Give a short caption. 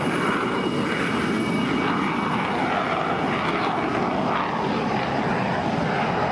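McDonnell Douglas F-15 Eagle's twin jet engines running in afterburner during a flyby, a loud continuous roar with sweeping rise-and-fall tones as the jet passes.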